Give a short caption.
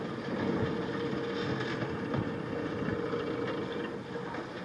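A long-reach demolition excavator's hydraulic jaws crush reinforced concrete, its hydraulics giving a steady hum, with a few sharp cracks and knocks as concrete breaks.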